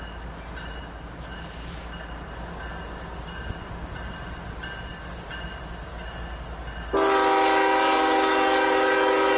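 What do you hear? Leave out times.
A GE ES44AC diesel locomotive leading a CSX train sounds its air horn, a chord of several tones.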